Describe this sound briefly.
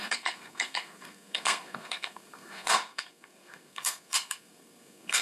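Pump BB gun being pumped and handled: a string of irregular clicks and clacks.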